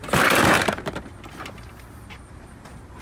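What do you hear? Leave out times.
Handling noise from clear plastic organizer cases and the small parts in them: scattered clicks, clacks and rattles.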